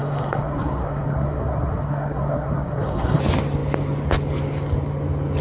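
Handling noises: a few light clicks and a brief rustle, with the sharpest click about four seconds in, over a steady low hum.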